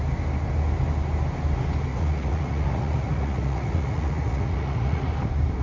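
Steady running noise of an MTR East Rail Line R-Train heard from inside the car while it travels at speed: an even low rumble with a hiss above it.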